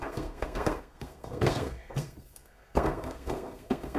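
Large cardboard shoe box and its lid being handled and moved around: cardboard scraping and rubbing, with several dull knocks.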